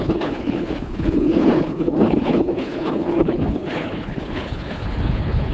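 Snowboard sliding and scraping over packed snow on a groomed run, with wind buffeting the microphone; the scraping swells about one and a half seconds in.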